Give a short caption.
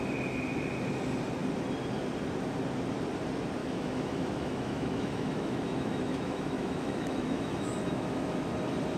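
Train running at a station platform.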